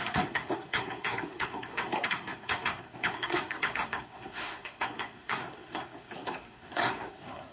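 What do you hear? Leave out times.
Small irregular metal clicks, taps and scrapes as a screw is fitted and driven through a graphics card's mounting bracket into a PC case.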